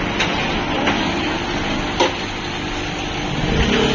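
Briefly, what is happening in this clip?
Water bubbling and churning from aeration hoses in fish holding tanks, over a faint steady hum. About five sharp knocks or clicks are spread through it.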